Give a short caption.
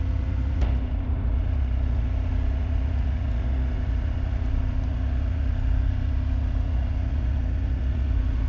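Takeuchi TB235-2 mini excavator's diesel engine running steadily.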